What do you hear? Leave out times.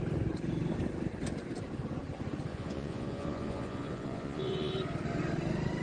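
Motorcycle engine running steadily while riding, with road and traffic noise.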